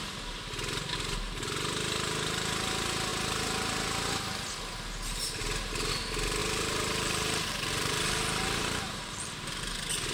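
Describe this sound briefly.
Onboard sound of a go-kart's small engine, revving up along the straights and dropping off into the corners again and again, over a steady rushing noise.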